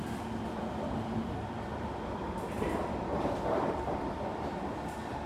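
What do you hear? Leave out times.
Kawasaki C151 metro train running, heard from inside the carriage.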